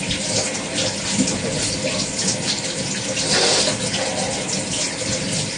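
Kitchen tap running as hands are washed under it, with a louder splash a little past halfway; the water shuts off near the end.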